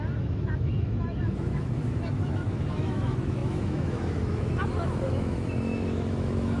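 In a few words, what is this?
motorcycle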